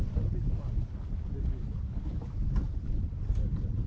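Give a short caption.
Steady low wind buffeting on the microphone, over water rushing and slapping against the hull of a small sailing dinghy under way.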